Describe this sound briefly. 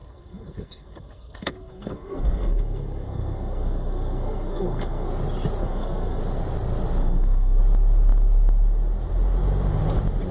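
A car heard from inside its cabin.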